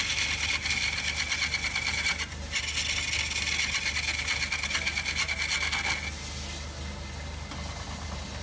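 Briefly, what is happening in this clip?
Turning tool cutting into a log spinning on a wood lathe: a loud, rough, shaving sound with a steady ring, broken by a few short pauses.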